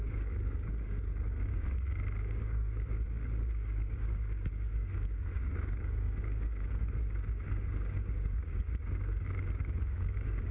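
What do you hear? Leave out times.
ATV engine running steadily as the quad rides along a muddy trail, heard from the front rack with a heavy low rumble.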